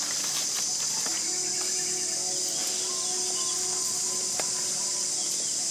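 Steady, high-pitched drone of an insect chorus, with a few faint clicks.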